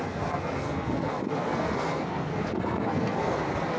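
Wind buffeting the microphone and water rushing and splashing past the hull of a small boat under way, a steady rough noise with uneven surges.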